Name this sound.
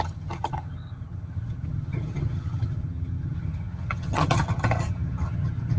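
swatting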